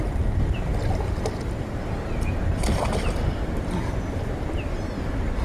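A large carp splashing into shallow creek water as it is released, a sudden burst about halfway through, over a steady low rumble.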